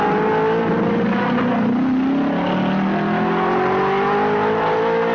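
Mercedes-Benz W196 Grand Prix car's straight-eight engine accelerating hard out of a hairpin. Its note climbs steadily, falls back about two seconds in, and climbs again.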